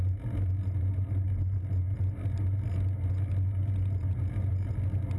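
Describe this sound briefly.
Loud, steady low rumble of a bicycle being ridden over wet pavement, picked up by a GoPro Hero 2 camera mounted on the bike's seat post.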